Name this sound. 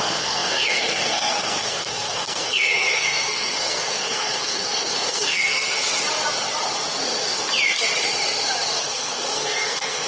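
animal call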